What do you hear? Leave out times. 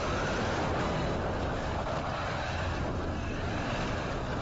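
Loud, rushing onboard noise from a radio-controlled rally car on the move, heard through a microphone riding in the car: wind and road noise, with a faint motor whine rising and falling.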